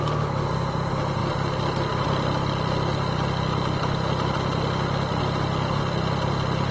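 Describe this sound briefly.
Yamaha MT-09 motorcycle's three-cylinder engine running at a steady engine speed.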